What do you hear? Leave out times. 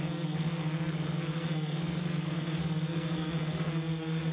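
DJI F550 hexacopter's electric motors and freshly balanced propellers buzzing in flight, heard close up from the camera mounted on the craft.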